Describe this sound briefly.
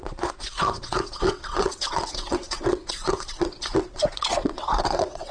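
Hard clear ice cubes crunched and chewed close to the microphone.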